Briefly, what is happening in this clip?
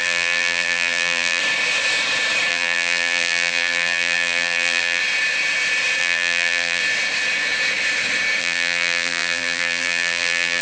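F-4F Phantom's twin J79 turbojets running steadily on the ground: a continuous jet roar with a steady high-pitched whine.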